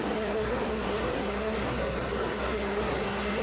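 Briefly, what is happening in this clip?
Microlight trike's engine and pusher propeller running loud.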